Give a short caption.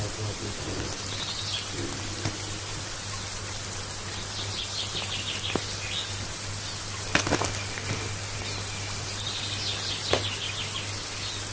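Plastic packaging rustling and crinkling as a wrapped fur carpet is handled, with a couple of sharp crackles, over a steady low hum.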